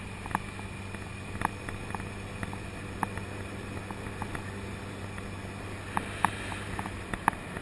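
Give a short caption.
Motor scooter's engine running steadily while riding.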